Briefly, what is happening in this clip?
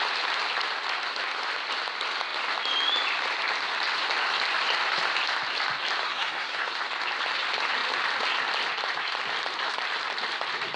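A hall audience applauding.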